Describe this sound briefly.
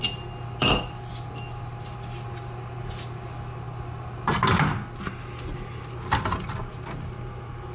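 Scattered metallic clinks and knocks of tools and parts being handled while a new rear wheel hub is fitted and its bolts started, over a steady low hum.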